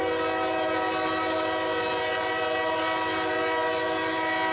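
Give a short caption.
Diesel freight locomotive air horn blowing for a grade crossing.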